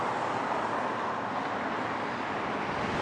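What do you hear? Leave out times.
Steady outdoor background noise: an even hiss-like haze with no distinct events.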